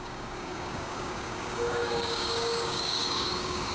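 Emergency vehicles' engines idling: a steady engine rumble with a faint hum, and a short higher tone joining for about a second midway.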